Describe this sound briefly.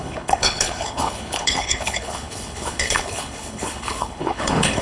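Metal chopsticks clicking and scraping against plates and bowls, an irregular run of sharp clinks that ring briefly.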